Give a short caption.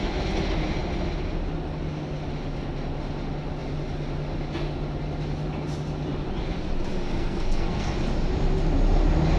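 Jelcz 120M city bus's WSK Mielec SWT 11/300/1 six-cylinder diesel engine heard from inside the passenger cabin while driving.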